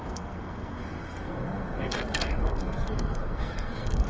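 Steady wind and open-water noise on a small boat, with a low rumble that grows in the second half. A quick run of sharp clicks comes about two seconds in.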